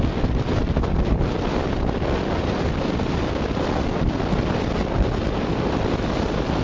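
Strong wind buffeting the microphone over heavy surf breaking, a steady loud rushing noise.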